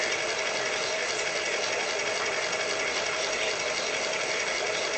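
Sony CDP-M19 CD player's transport spinning a disc and reading it, a steady whirring hum from the spindle motor and laser servo.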